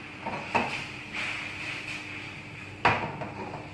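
A few knocks and clatters of bowls and utensils being handled on a kitchen counter, the sharpest about three seconds in, over a faint steady hum.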